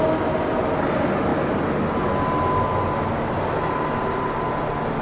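Steady background rumble and hiss inside a large shipbuilding hall. A faint steady tone comes in about halfway through.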